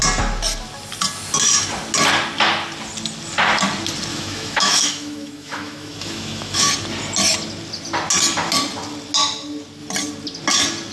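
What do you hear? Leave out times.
Metal spoon stirring shrimp and vegetables in a stainless steel pot, scraping and clinking irregularly against the pot's sides and bottom.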